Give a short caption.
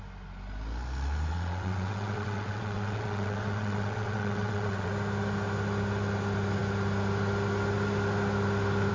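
Caterpillar D6R XL bulldozer's diesel engine running hard while pushing soil and brush.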